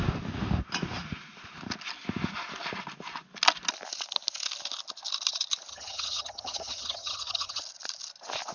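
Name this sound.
snow scrubbing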